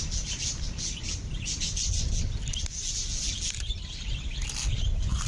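Birds chirping in quick, repeated short calls over a steady low rumble, with a couple of sharp clicks about two and a half and three and a half seconds in.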